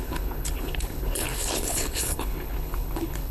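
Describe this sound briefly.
Close-miked chewing of braised meat and cartilage pulled off the bone, with many short crisp clicks and crunches.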